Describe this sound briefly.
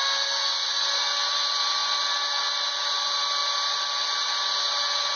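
Homemade CNC router milling a plastic sheet.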